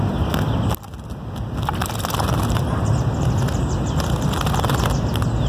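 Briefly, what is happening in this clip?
Carolina wren bathing in a bird bath: irregular quick splashes and wing flutters in the water, over a steady background hiss.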